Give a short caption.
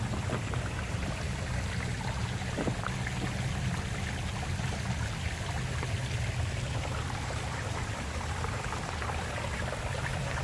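Spring water running out of a cave mouth and splashing down a rock face as a small waterfall: a steady trickling, splashing rush. Underneath is a steady low hum, with a few faint clicks scattered through.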